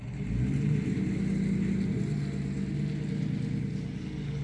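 A motor vehicle's engine running, a steady low hum that gets louder just after the start and then holds.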